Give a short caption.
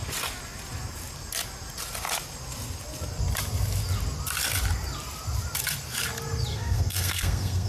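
A long-handled hoe chopping into dry, lumpy soil: sharp, irregular strikes, now and then several in quick succession, with a few longer scrapes as soil is dragged.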